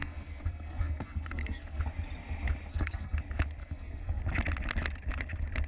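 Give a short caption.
Mountain bike riding over dirt and rough grass: heavy wind rumble on the microphone, with a steady run of rattles and knocks from the bike jolting over the ground.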